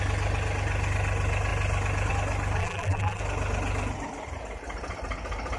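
New Holland 3630 tractor's three-cylinder diesel engine running steadily with a strong deep hum while it works the hydraulic boom, then easing to a lighter, quieter idle about four seconds in.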